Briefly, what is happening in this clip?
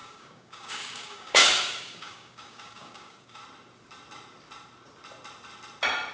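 Gym weights clanking: about five separate sharp knocks of barbell and plates that ring out briefly.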